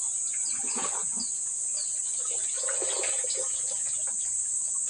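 Steady high-pitched chorus of insects, with a few short bird chirps and intermittent rustling of rubbish being pulled from a clogged drainage canal.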